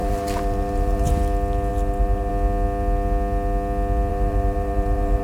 Weißwasser, Germany - Transformer house 1 - electrical hum
The electricity drives water pumps that keep the mine from flooding.
Weißwasser/Oberlausitz, Germany, October 2016